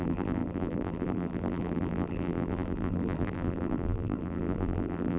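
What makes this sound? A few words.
steam train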